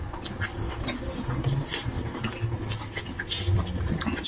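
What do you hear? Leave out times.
Small folded paper slip rustling and crinkling faintly as it is picked from a pile and unfolded by hand.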